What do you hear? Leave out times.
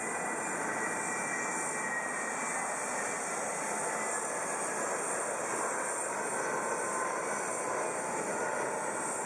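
Steady jet engine noise with a strong high hiss.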